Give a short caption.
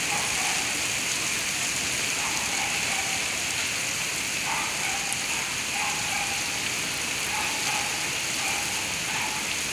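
Heavy monsoon rain pouring onto paving and the surfaces around it: a dense, even hiss that holds steady throughout.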